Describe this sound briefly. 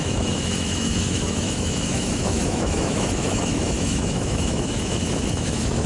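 A motorcycle on the move: steady wind rush and road noise on the microphone, with the engine running underneath.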